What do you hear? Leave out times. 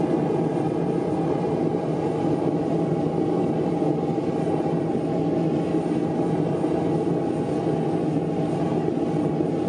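Homemade pipe propane burner firing into an ammo can forge, a steady low rushing roar of the gas flame that holds even throughout.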